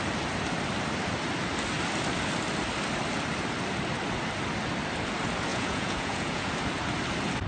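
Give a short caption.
Shallow surf washing steadily onto a flat sandy beach, heard as an even hiss.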